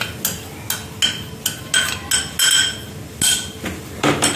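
A glass bowl knocked and tapped against a plastic mixing bowl to empty the flour, about a dozen quick, irregular clinks and taps with one louder knock about three and a half seconds in.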